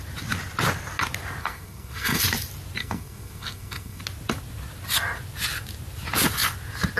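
Hoof knife paring the sole of a horse's front hoof: short scraping cuts and crunchy clicks, with one sharp click about four seconds in. The sole being pared is dry, dead sole that is starting to release.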